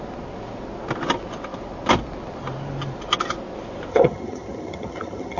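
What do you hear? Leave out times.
Handling noises inside a car cabin.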